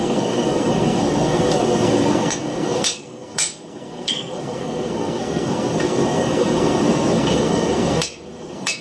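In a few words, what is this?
hammer on anvil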